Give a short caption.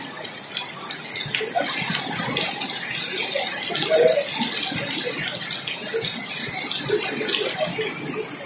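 Heavy rain falling steadily, with scattered drips and splashes close by.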